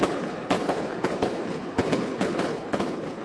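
Aerial fireworks shells bursting in quick succession, with sharp bangs about three times a second over a continuous crackle.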